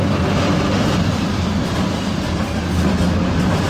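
A PAZ 4234 bus's engine and road noise heard from inside the cabin while the bus drives, a steady low drone.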